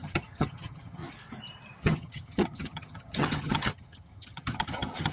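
Someone trying a weathered wooden door: the latch rattling and the door knocking in its frame in an irregular run of clicks and knocks, the loudest about two and three and a half seconds in. The door won't open, and is thought to be locked from the inside.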